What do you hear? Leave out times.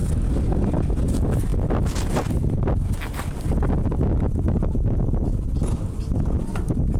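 Loud, steady rumble of wind and road vibration on a phone microphone while riding a bicycle, with irregular clicks and rattles from the bike and the handheld phone.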